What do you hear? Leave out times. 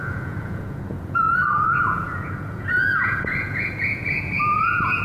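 Birds calling.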